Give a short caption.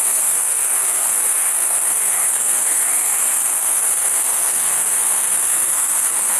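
Steady, high-pitched chorus of insects, unbroken and even throughout, with a few faint ticks.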